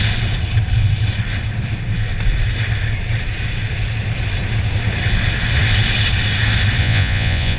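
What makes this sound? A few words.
skis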